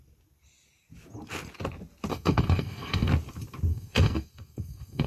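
Knocks and clatter of a large plastic storage tote being handled and lifted, with one louder thump about four seconds in.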